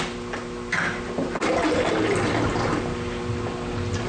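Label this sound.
pouring water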